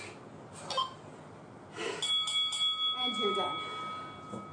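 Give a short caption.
Sharp breathy exhales with each punch.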